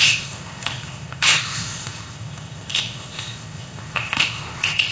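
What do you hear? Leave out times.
Scattered small clicks, taps and crinkles of hands handling an iPad and a crumpled silvery sheet at its edge.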